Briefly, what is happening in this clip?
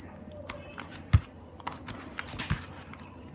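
Light scattered clicks and taps of small bottles, caps and a plate being handled on a tabletop.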